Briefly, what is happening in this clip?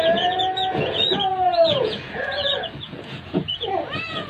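Chickens clucking, with a steady chatter of high chick peeps over them, and a few knocks of a knife on a wooden chopping block.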